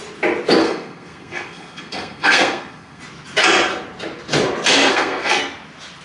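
Harley-Davidson FLT's metal rear luggage rack clanking and scraping against the motorcycle frame as it is worked loose and pulled free: about five separate knocks a second or so apart, the loudest right at the start, then quieter handling near the end.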